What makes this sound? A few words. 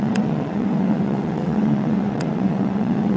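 laser welder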